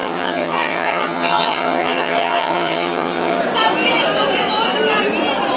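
Speech only: a performer speaking loudly into a stage microphone in a hall.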